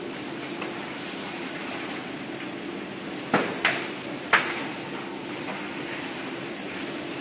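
Automatic cardboard bundling line running: steady mechanical noise from the roller conveyors and strapping machines, with three sharp clacks close together about three to four seconds in.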